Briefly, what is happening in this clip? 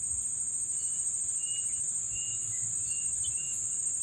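Steady, high-pitched drone of insects, with many short bird chirps scattered over it.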